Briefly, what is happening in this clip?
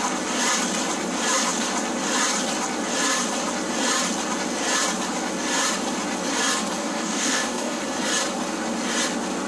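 Case SV280 skid steer's diesel engine running under load as its low-flow hydraulics drive a Lowe 2175 auger drive and a Titan 10-inch tree planer bit, grinding a small stump into wood chips.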